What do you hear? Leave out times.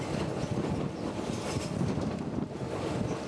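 Electric commuter train of the Konan Railway Owani Line running at speed, heard through an open side window: steady rumble of wheels on rail with repeated clacks over rail joints and air rushing past.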